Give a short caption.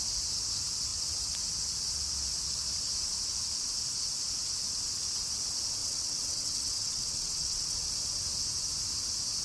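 Steady, high-pitched chorus of night-singing crickets and other insects, unbroken throughout, over a low rumble.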